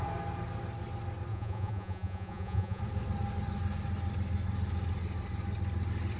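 Diesel freight locomotive running with a steady low rumble and a steady higher whine above it.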